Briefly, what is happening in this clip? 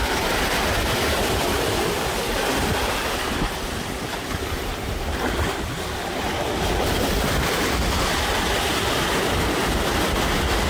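Surf washing onto the rocks of a jetty, swelling and easing, with wind buffeting the microphone.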